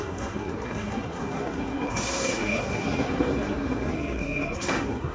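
Mine Blower wooden roller coaster train running along the track during a test run: a continuous rumble with a high wheel squeal on and off. A brief hiss comes about two seconds in, and a single sharp clack about four and a half seconds in.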